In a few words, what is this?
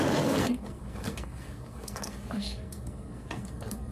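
tableware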